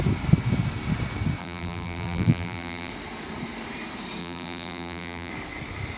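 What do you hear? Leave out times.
Large agricultural spray drone in flight, its rotors giving a steady drone with a thin high motor whine.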